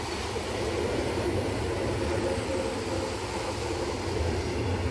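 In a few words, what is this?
train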